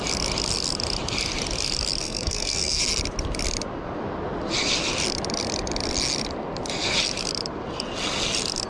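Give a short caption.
Spinning reel being cranked, its gears whirring in bouts, with several short pauses in the winding.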